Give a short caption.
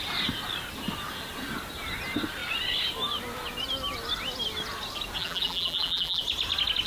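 Many songbirds singing at once, a dense mix of short chirps, whistles and trills.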